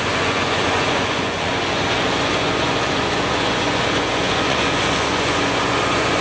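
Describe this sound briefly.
A wheat thresher driven by an Al Ghazi tractor runs steadily.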